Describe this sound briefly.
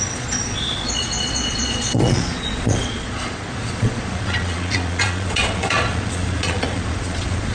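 Powder-coated pressed-steel toy-truck parts handled and set against one another: scattered metallic clinks and knocks, about eight sharp ones, with quiet gaps between.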